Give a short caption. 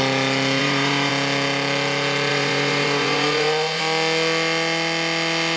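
Engine of a portable fire pump running at high revs under load as it pumps water out through the attack hoses.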